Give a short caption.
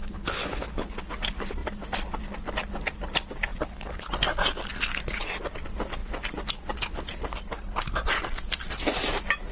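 Close-miked eating sounds: wet chewing, lip smacking and slurping on a glazed braised joint of meat on the bone, with the meat and skin being torn apart by hand and plastic gloves crinkling. A dense run of small clicks and crackles throughout, with no pauses.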